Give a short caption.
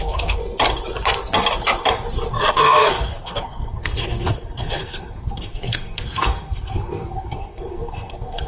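Small handling noises from hands working on a scale model kit on a cutting mat: scattered light clicks, taps and scraping rubs.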